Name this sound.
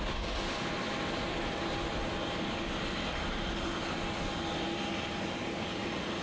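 jet engine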